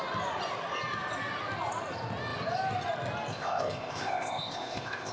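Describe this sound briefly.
Basketball game on a hardwood court in a large hall: the ball bouncing as it is dribbled, many short high shoe squeaks, and players' and spectators' voices.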